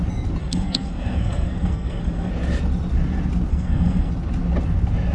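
Steady low rumble of wind and road noise from a moving bicycle ride, with a couple of sharp clicks in the first second.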